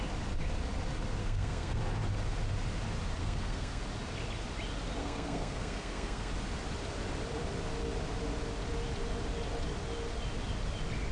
Soundscapes > Nature
AMBPark Park trail spring morning FK Local
Recording done on a bench by a walking trail.
field-recording, nature, trail